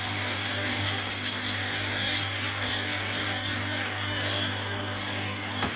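Nuova Simonelli Oscar espresso machine pulling a shot and steaming milk at once: the pump's steady hum runs under the hiss of the steam wand in a stainless pitcher of milk. The pump hum cuts off about five and a half seconds in, the end of the shot, and the steam hiss carries on.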